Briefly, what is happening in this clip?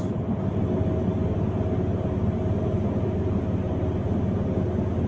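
Volgabus-5270 city bus under way, heard from inside: steady engine hum and road noise.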